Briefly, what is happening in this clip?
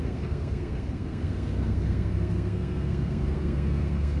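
Cabin sound of a Volvo B7RLE single-deck bus on the move: its rear-mounted six-cylinder diesel engine and road noise.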